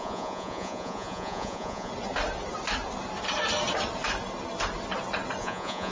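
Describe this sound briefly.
Dry rice straw being handled for waraji-making: scattered rustles and crisp snaps.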